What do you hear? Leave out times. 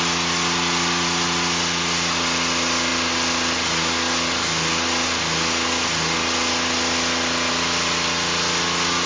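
Chevrolet Cavalier Z24's 3.1 L MPFI V6, hood up, running hard at steady revs. The revs sag briefly and recover several times. It is a damaged engine that the owner judges to have a failed wrist pin, being run until it blows.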